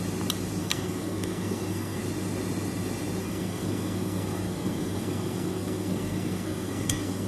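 Steady low mechanical hum with a few droning tones, and a few sharp clinks of a metal spoon against a baking dish: two about half a second apart near the start, and a quick cluster near the end.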